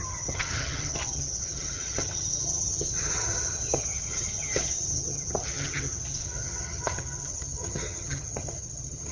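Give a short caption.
Crickets trilling in a steady high-pitched chorus.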